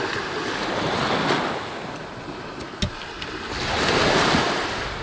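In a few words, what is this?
ocean waves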